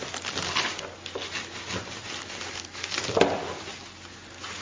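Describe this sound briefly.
Kitchen shears cutting through crisp roasted whole lamb: an irregular crunching and crackling of the crust and ribs.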